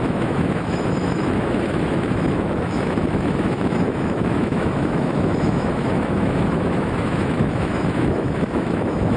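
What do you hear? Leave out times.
DJI F550 hexacopter's brushless motors and propellers running in flight: a steady buzz with a faint low hum, mixed with wind rushing over the onboard camera's microphone.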